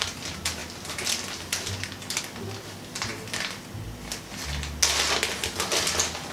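Clear plastic packaging bag crinkling and rustling in the hands as it is opened, with irregular crackles that grow louder for a stretch past the middle.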